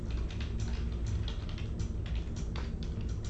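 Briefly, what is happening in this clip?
Typing on a computer keyboard: quick, irregular key clicks in runs with short pauses, over a steady low hum.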